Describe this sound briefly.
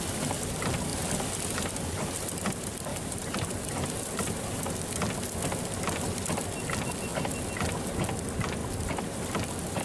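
Sleet pellets falling and striking surfaces: a dense, steady hiss full of tiny ticks, with a low rumble underneath.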